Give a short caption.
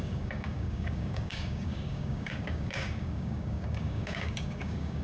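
Irregular sharp plastic clicks and taps from handling a pistol-grip RC transmitter as batteries are fitted into it, over a steady low hum.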